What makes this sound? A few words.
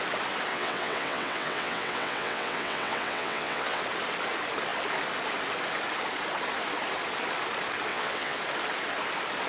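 stream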